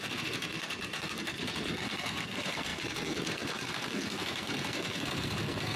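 Hand-held Bosch electric metal-working tool running steadily along the seam edge of a 26-gauge Galvalume standing seam panel, with a fast, even mechanical chatter.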